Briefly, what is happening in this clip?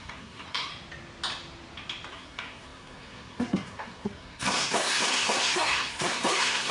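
Scattered metal clicks and knocks of wrenches working on the upper control arm bolts.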